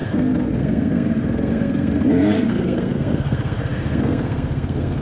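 Dirt bike engine running, with a quick rev up and back down about two and a half seconds in.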